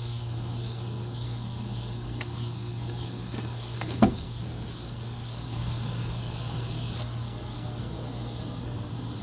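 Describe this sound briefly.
Insects chirping steadily in the background over a steady low hum.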